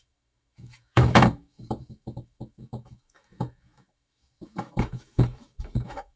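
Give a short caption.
Knocks and thunks of craft items being handled and set down on a tabletop.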